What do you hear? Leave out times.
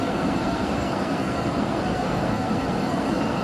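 A steady, even rumble and hiss with no distinct bangs standing out.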